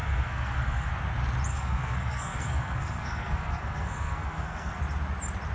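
Wind buffeting an outdoor action camera's microphone in an uneven low rumble over a steady hiss, with a few faint, short, high bird chips.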